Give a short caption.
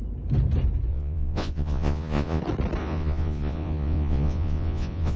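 Inside a car: a steady low rumble.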